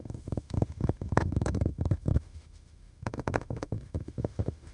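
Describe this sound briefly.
A cutting board handled right against the microphone: quick runs of small taps and scrapes from fingers on its surface, with a deep, muffled rumble from the close handling. There are a few short pauses, and the last part is softer.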